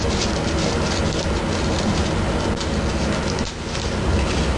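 Paper rustling and crinkling faintly under the fingers as small origami folds (inside reverse folds on the toes) are worked, over a steady background hiss, with one sharp click a little past the middle.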